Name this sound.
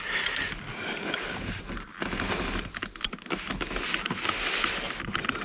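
cordless drill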